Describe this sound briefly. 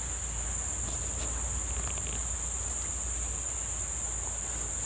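Insects in the surrounding vegetation chirring in a steady, high-pitched drone, with a few faint ticks.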